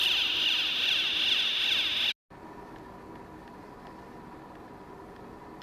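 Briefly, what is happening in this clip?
Single-tube fabric reversing machine running, with a loud, steady, high-pitched whine and air rush from its 7.5 hp motor and blower.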